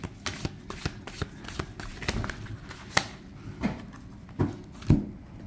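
A thick deck of 110 glossy cards being shuffled by hand: a quick run of soft card flicks and slaps, the sharpest slap a little past halfway.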